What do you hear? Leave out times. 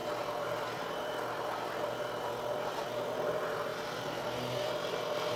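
Handheld immersion blender running steadily with a steady motor hum, its blade churning and chopping chunky vegetable soup with whole cherry tomatoes in a pot.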